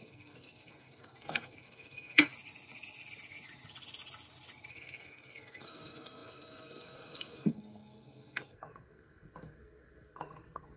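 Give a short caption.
Water from a single-lever tap running into a sink basin in two spells.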